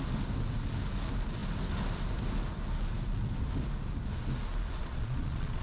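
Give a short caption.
Heavy rain hitting a moving car's windshield and roof, with tyres running on the flooded road, heard from inside the car as a steady, loud wash of noise.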